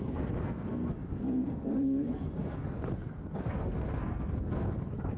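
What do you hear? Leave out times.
Dirt bike engine running as the bike is ridden along a dirt track, its pitch rising and falling as the throttle opens and closes.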